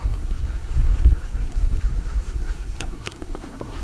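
Wind rumbling on the microphone over a steady low hum on the boat, with two sharp clicks about three seconds in.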